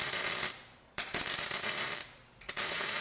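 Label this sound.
MIG welder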